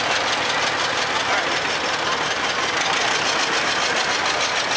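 Antique tractor engines running at low speed as they drive past: a green John Deere two-cylinder moving away while a red Farmall comes up behind it.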